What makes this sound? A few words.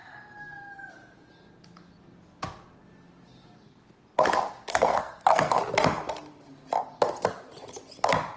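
stacking cups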